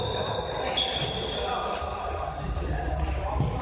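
Indoor futsal game: the ball thudding off feet and the hall floor amid players' footsteps and distant voices, echoing in a large sports hall.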